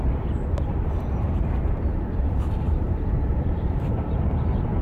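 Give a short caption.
Steady low outdoor rumble beside the tracks, with a few faint high chirps and ticks.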